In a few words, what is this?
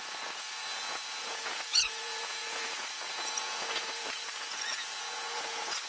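machinery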